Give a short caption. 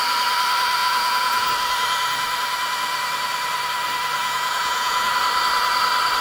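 Home-built 3D printer with a Phaetus Rapido hotend running a print: a steady, high-pitched whir of its cooling fans, with fainter shifting motor tones underneath as the print head moves.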